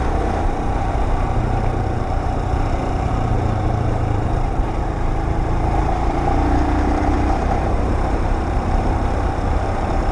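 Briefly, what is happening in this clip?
Royal Enfield Himalayan 411's single-cylinder engine running steadily as the motorcycle climbs a hill road, heard from the rider's own bike.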